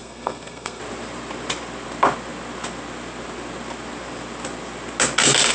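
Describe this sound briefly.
Light, irregular wooden taps and clicks as a small wooden dollhouse cabinet is handled and set down on a tabletop, some single and some in short clattery clusters.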